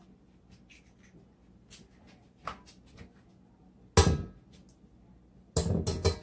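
Eggs being knocked against the rim of a stainless steel mixing bowl and cracked open. There is one sharp knock about four seconds in and a quick run of knocks about a second and a half later, with light clicks of shell and egg-carton handling in between.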